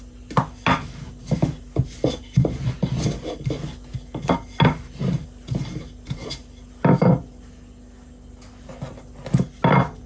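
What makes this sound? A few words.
kitchen utensil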